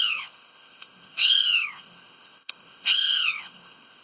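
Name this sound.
cat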